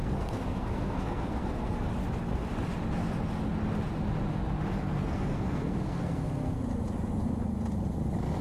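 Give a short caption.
Motorcycle engine running on the road under heavy wind rush on the microphone.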